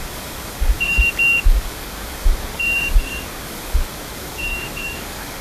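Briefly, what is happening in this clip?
A hunting dog's beeper collar sounding its point signal.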